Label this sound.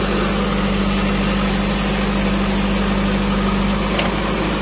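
backhoe engine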